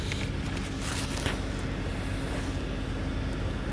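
2013 Dodge Avenger engine running steadily just after a cold start, heard from inside the cabin, with a few light handling clicks.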